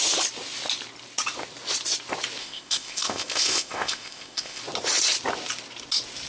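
Mouth sounds of whipped cream being licked and sucked off a cake's plastic collar strip: irregular wet slurps and smacks, a series of short hissy bursts with a few sharp clicks.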